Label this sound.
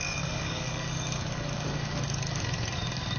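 motorcycle engine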